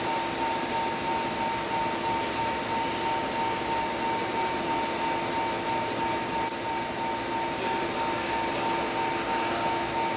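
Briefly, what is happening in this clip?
JR 211 series electric train standing at the platform, its on-board equipment giving a steady hum with two high, unchanging tones.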